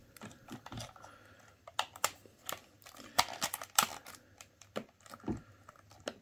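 Hard plastic clicks and taps from a Hasbro Zam Wesell speeder toy as its spring-loaded crash-damage panels are pushed back into place and the parts handled. The clicks are irregular and loudest about two to four seconds in.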